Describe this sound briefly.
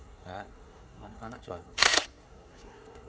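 Toy M416 gel-ball blaster firing water-gel beads on full auto, its battery-powered mechanism cycling rapidly in about seven bursts.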